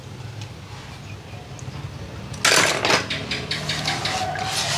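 Die-cast toy cars clattering in a plastic tub: a sudden loud rattle about two and a half seconds in, then quick clinks of metal against metal and plastic.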